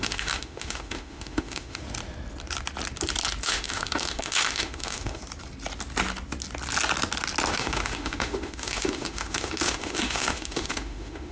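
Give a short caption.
Foil wrapper of an NBA Hoops trading-card pack crinkling and tearing as it is ripped open by hand and the cards are slid out.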